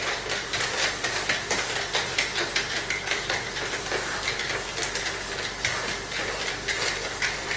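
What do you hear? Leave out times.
A handheld whiteboard eraser rubbing across a whiteboard in quick back-and-forth strokes, a steady scratchy scrubbing that pulses with each stroke.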